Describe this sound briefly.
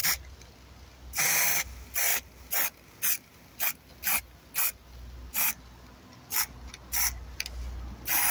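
Aerosol spray-paint can spraying in many short hissing bursts, with a few longer sprays, as camouflage spots are dabbed onto a canteen.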